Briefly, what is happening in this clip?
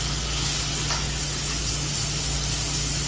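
A spoon clicks lightly in a bowl.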